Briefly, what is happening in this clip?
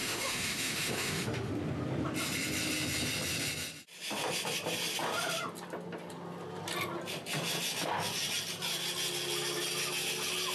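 Metal rattling and rasping, with scattered knocks, while a heavy axle housing is handled on a chain hoist.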